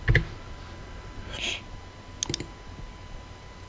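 A few computer mouse clicks: one about a third of a second in, then a quick pair a little past halfway, over a quiet steady background.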